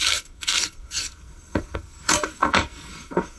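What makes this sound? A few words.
scraping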